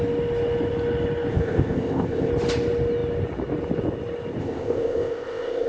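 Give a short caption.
A motor vehicle's engine running steadily, a constant whining tone over a low rumble.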